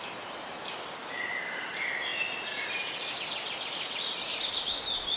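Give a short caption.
Outdoor birdsong ambience.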